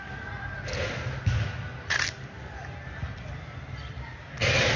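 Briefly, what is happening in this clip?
Outdoor ambience on a walk.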